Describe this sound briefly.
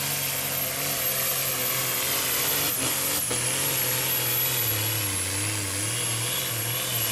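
Ford tractor's diesel engine running at full throttle while pulling a weight sled.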